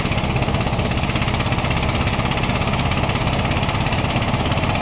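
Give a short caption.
Portable engine-driven rice thresher running steadily and loudly as bundles of harvested rice stalks are fed into its spinning drum: a constant engine hum under a dense rattle.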